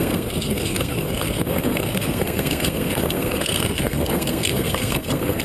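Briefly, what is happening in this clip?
Wind rumbling on the camera microphone, with scattered footsteps on a rocky trail.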